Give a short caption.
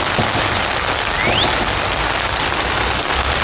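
Steady spring rain falling, an even hiss of drops on leaves and branches.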